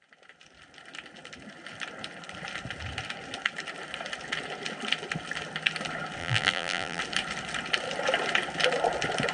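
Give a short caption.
Underwater ambience in a kelp-forest sea.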